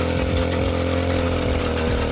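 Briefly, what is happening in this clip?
A small engine running continuously.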